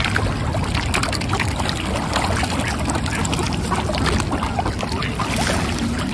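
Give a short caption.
Water splashing and lapping, with many small clicks, as a crowd of mute swans and mallard ducks dabble and jostle for food close by.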